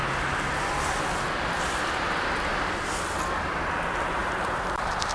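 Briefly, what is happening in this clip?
Footsteps and the rustle of grass and a mesh fish trap being carried along a grassy bank, with faint light ticks over a steady outdoor background noise.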